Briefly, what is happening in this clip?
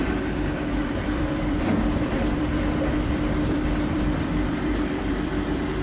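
Copper wire granulator machine running steadily: a continuous mechanical drone with a constant hum and a low throb, broken by a few brief louder knocks.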